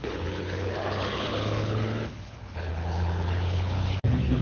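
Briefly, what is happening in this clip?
Diesel semi-truck engines running at full throttle as heavy trucks accelerate. Several short clips are cut together.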